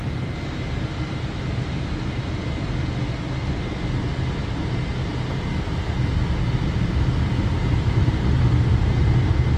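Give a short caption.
Touchless automatic car wash heard from inside the car.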